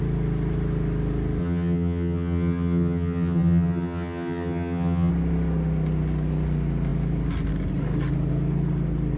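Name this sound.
UTV engine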